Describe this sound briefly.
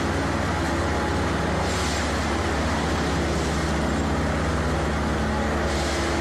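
Plasser & Theurer Dynamic Tamping Express 09-3X track-tamping machine running loudly, its diesel engine giving a steady low drone.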